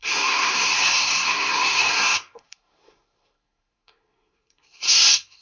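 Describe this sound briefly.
Compressed-air blow gun blasting air into a motorcycle frame's built-in oil tank to clear out flushing fluid and grit.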